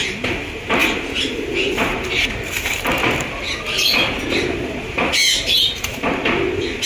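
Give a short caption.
Pigeons cooing in a low, wavering murmur, broken by several short, sharper sounds.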